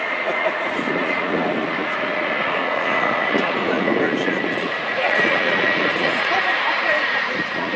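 Airbus A330 airliner's twin turbofan engines running as it rolls along the runway: a steady high whine over a rushing noise, the whine sinking slightly in pitch.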